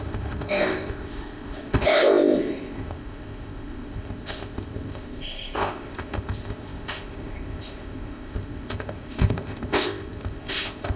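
Computer keyboard keys being typed in short, irregular runs of clicks. About two seconds in comes a short, loud vocal sound, the loudest moment.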